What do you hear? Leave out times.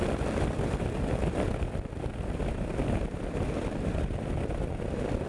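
Wind and riding noise from a Honda Africa Twin CRF1000L motorcycle, heard at a helmet-mounted camera while it travels fast.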